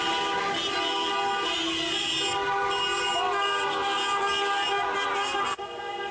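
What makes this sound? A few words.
car horn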